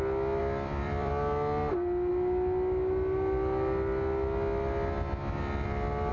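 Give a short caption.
A 2018 Porsche 911 GT3 RS's naturally aspirated 4.0-litre flat-six at full throttle, heard from inside the cabin. It climbs in pitch through the gears.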